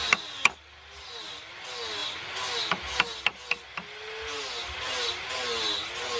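Hand carving tools knocking against a wooden carving: two sharp knocks about half a second in, then a quick run of five more around two and a half to three and a half seconds in. Underneath runs a motor hum that wavers up and down in pitch and drops away briefly after the second knock.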